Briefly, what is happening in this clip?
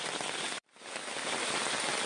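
Heavy rain falling steadily, a dense even hiss.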